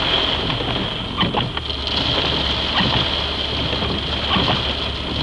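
Rain falling on a car's roof and windshield, heard from inside the car: a steady hiss with irregular taps. A low hum comes in about one and a half seconds in.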